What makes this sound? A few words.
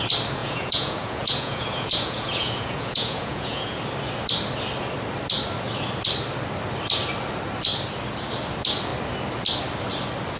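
chipmunk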